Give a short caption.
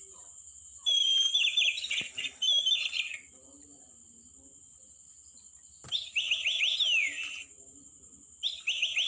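Toy parrot chirping and whistling through its small speaker.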